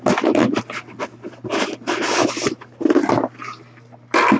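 Cardboard shipping box being opened and handled: flaps and packing material rustling and scraping in irregular bursts, with a few sharp knocks as a smaller box is lifted out.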